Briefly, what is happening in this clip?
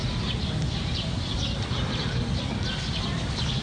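Prairie dogs chewing grass stems: a run of quick, irregular crunching clicks over a low outdoor rumble.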